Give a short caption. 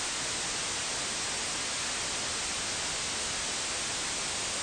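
Loud, steady static hiss, even and unchanging, with no engine or working noise in it.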